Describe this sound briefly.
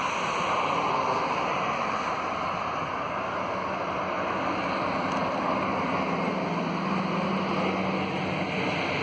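Road traffic of articulated trucks and cars passing.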